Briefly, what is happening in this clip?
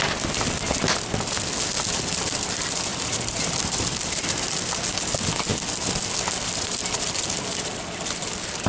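A kitten pouncing and scrabbling after a feather wand toy on a blanket.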